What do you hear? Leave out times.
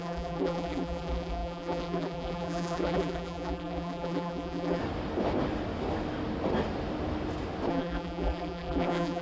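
Running sound heard inside a JR 115 series 1000-subseries electric multiple unit (KuMoHa 115-1005) travelling at speed: a steady running hum under the rumble of the wheels.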